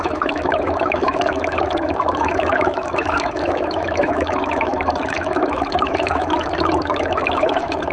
Soundscapes > Other
251006 Albi Ruisseau de Caussels Downstream rock stepbridge - In riffle - Hydrophone resting flat
Subject : Hydrophone recording near the downstream rock stepbridge of Ruisseau de Caussels. Here in the Riffle. Microphone placed under a few rocks to hold it inplace. Date YMD : 2025 October 06 Location : Albi 81000 Tarn Occitanie France. WIth a DIY piezoelectric hydrophone. Weather : Nice sunny day. Low to no wind. Processing : Trimmed and normalised in Audacity. Notes : Thanks to Felix Blume for his help and instructions to build the microphone, and Centre D'art le Lait for organising the workshop to build the DIY hydrophone. Note Rivers are low. Tarn probs has 1m less and Ruisseau Caussels some 30cm less.
under-water, Ruisseau-de-Caussels, FR-AV2, 81000, Hydrophone, Tascam, Albi, riffle, In-riffle